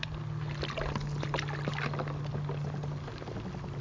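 Water sloshing and broken skim ice clinking and crackling in scattered little ticks as a person wades through a shallow, partly iced-over pond, over a low steady hum.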